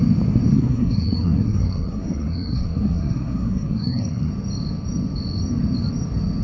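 Insects chirping in short, high-pitched pulses that repeat every half second or so, with a steadier high tone alongside, over a low rumbling noise.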